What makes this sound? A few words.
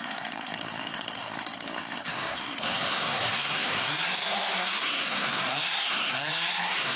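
chainsaw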